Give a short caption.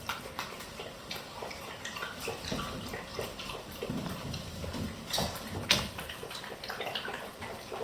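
Vizsla puppies moving about a pen: scattered light clicks and taps of claws and paws on the floor and plastic sheet, with rustling and a few soft thumps.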